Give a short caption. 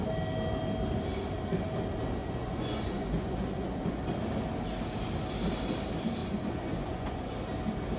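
A JR Kyushu 885 series electric express train pulling away from the platform.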